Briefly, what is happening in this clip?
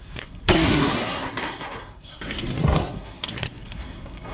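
Rusty scrap bicycles and metal junk thrown into a steel skip full of other bikes.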